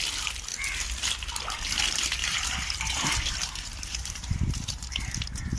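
Water poured from a plastic jerry can into the open end of a metal pump pipe, splashing and trickling onto the soil below. The pump is being primed because it has not drawn water.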